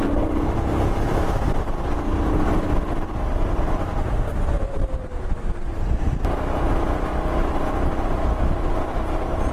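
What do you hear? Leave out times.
Royal Enfield Himalayan's single-cylinder engine running at steady riding speed, heard from the saddle under heavy wind and road noise.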